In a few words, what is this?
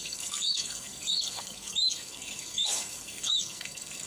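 chick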